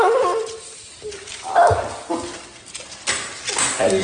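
Short, high, wavering vocal cries: one right at the start and another about two seconds in, then a brief noisy rustle near the end.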